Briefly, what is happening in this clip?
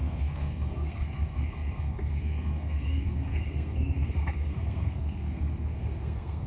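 Outdoor ambience: a steady low rumble.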